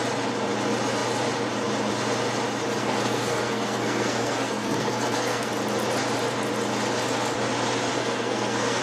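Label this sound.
metal lathe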